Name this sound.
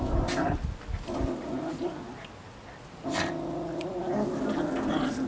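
dog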